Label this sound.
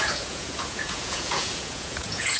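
bathwater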